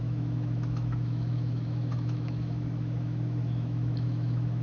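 A steady low hum, with a few faint clicks, like a computer mouse, about a second and two seconds in.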